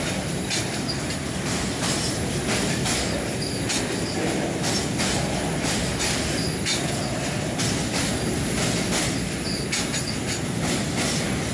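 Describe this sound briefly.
Empty tank wagons of a freight train rolling past on a steel railway bridge, the wheels clicking over rail joints over a loud low rumble.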